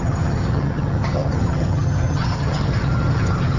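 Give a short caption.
Seawater rushing and churning into the fuselage of a sinking Boeing 737, a loud, steady rumbling roar heard from inside the flooding cabin as it fills.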